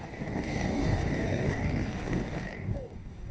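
A chainsaw running steadily at a distance, stopping about three seconds in; faint men's voices follow near the end.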